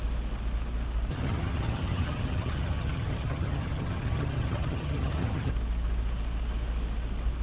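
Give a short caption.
A car driving in heavy rain.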